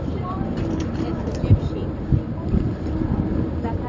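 Low rumble of wind and water on an open motorboat, with a faint steady engine hum and a few brief, muffled, unclear voices near the start.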